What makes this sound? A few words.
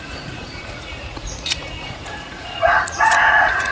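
rooster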